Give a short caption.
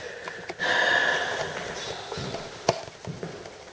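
Pad of a T-bar floor-finish applicator swishing across a hardwood floor as it spreads the wet finish.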